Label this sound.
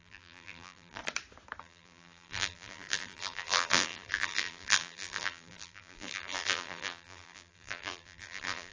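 cleaning wipe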